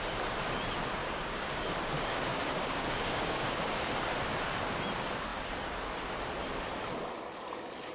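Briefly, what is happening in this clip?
Ocean surf breaking and washing up a shore.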